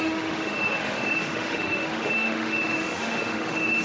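Steady outdoor urban noise with a constant mechanical hum and a faint high steady whine.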